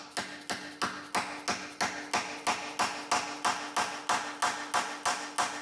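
Hammer blows on metal in a steady run, about three a second, driving a new pin into a 1965 VW Beetle's pedal cluster, with a faint steady ring under the strikes.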